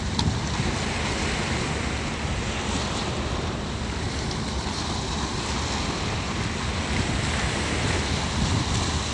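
Sea waves washing and splashing over shoreline rocks, with wind buffeting the microphone in a steady low rumble.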